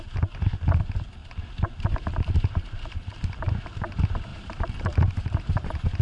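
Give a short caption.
Bicycle riding over a snowy, bumpy forest trail: a constant run of knocks and rattles from the bike jolting over the ruts, with low wind rumble on the microphone that swells and fades.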